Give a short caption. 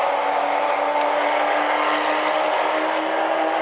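Two V8 street cars, a Cadillac CTS-V sedan and a Corvette, launch off the drag-strip start line and accelerate down the quarter mile at full throttle.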